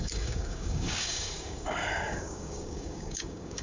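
Spinning rod and reel handled during a cast: a sharp click just after the start, a brief swish about a second in, and further clicks near the end. Low wind rumble on the microphone runs underneath.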